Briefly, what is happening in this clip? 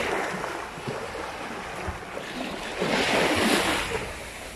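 Small waves breaking and washing up a sandy beach.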